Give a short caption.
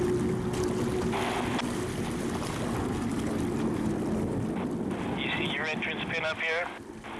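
U-5 Graham Trucking unlimited hydroplane's turbine engine running at speed, a steady roar with a whine that climbs slowly in pitch.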